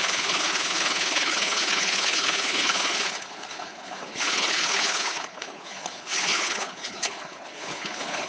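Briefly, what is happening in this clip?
Industrial FIBC bulk-bag sewing machine stitching woven polypropylene bag fabric in bursts, with rapid mechanical clatter.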